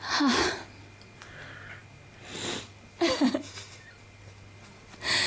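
A woman crying: short sobbing, sniffling breaths in about five separate bursts, with a second or two of quiet between them.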